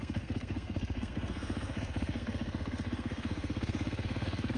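Off-road vehicle engine running at a steady speed, a fast, even pulse of firing strokes with no revving.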